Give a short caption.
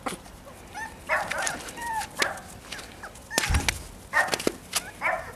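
Small Maltese dogs barking and whining in a run of about a dozen short, irregular calls, the first one drawn out.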